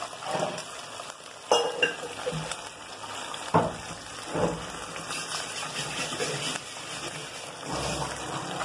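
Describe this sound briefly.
Ground onion paste sizzling as it fries in ghee in a nonstick kadai, stirred and scraped with a wooden spatula, with a few short knocks of utensils against the pan.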